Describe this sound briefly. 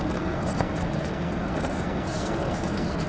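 TYM 2515H compact tractor's three-cylinder diesel engine running steadily under backhoe work.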